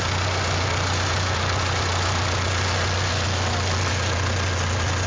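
Bulldozer's diesel engine running steadily and loud, with a strong low hum.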